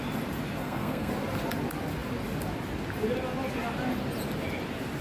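Rail station concourse ambience: indistinct voices of passengers over a steady background hum, with two sharp clicks about one and a half seconds in, in quick succession.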